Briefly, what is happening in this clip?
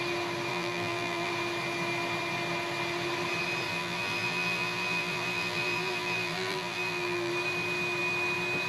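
Shop vacuum running steadily with a constant whine, its hose sucking dust and debris off a bare shower-pan floor.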